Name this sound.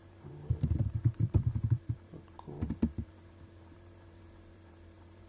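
keyboard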